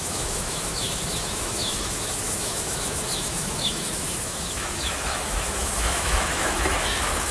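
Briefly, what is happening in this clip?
Insects buzzing and birds chirping now and then in grassland.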